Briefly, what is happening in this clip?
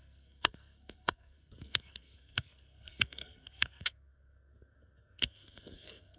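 Wooden mallet pounding a rope-wrapped wooden stake into a riverbank.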